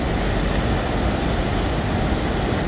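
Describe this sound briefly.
Water spilling over a long, low river weir, a steady loud rush of falling water.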